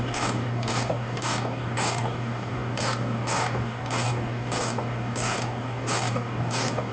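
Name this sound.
ratchet wrench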